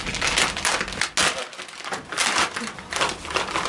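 White padded mailing envelope crinkling and rustling as it is handled and opened, in an irregular run of quick crackles.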